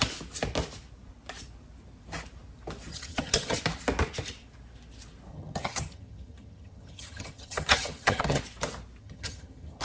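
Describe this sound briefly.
Tarot cards being handled and shuffled on a cloth-covered table: faint, irregular rustles and flicks of card stock.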